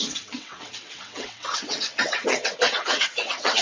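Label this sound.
water splashing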